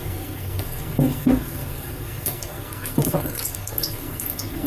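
Samosas deep-frying on a low flame in a kadai of hot oil: a soft, steady sizzle with scattered fine crackles. Two sharp knocks come about a second in, and a few more knocks come near the middle.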